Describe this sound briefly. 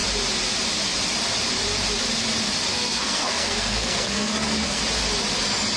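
Daihatsu Sigra 1.2's four-cylinder engine idling steadily in Park, heard from inside the cabin.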